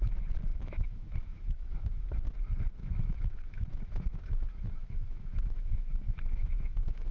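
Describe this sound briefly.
Mountain bike rolling over a rough dirt and rock singletrack: the frame and components rattle and knock over bumps in quick, irregular succession over a steady low rumble of tyres and air on the bike-mounted microphone.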